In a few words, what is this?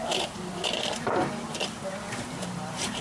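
knife cutting fish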